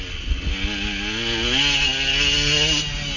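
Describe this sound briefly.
KTM motocross bike engine revving up and dropping again and again as the throttle is opened and shut.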